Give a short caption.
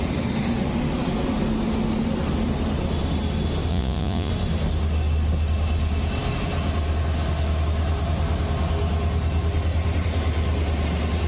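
Indian Railways ICF passenger coach running along the track, heard from its open doorway: a steady low rumble of wheels on the rails and wind.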